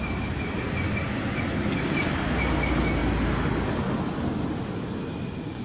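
Outdoor background noise: a steady low rumble that swells and fades around the middle, with a run of short, faint, high chirps at one pitch during the first three seconds.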